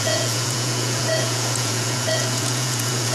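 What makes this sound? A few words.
patient monitor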